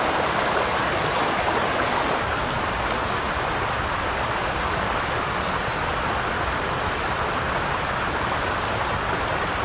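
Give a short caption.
Shallow river running over rocks.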